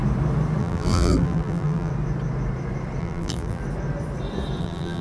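Steady low room hum, with one short, loud breath from a man about half a second in and a faint click later on.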